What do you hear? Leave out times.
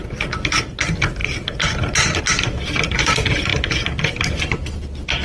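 Metal clicking and scraping as a bushing puller's threaded rod, nut and cups are fitted and turned on a motorcycle swingarm, to pull out its worn swingarm bushings. Many irregular small ticks.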